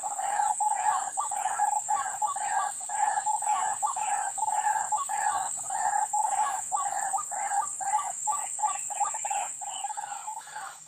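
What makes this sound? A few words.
waterhen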